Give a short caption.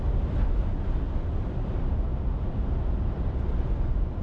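Scania R450 articulated lorry driving at steady speed: a low, steady engine drone with road and tyre noise.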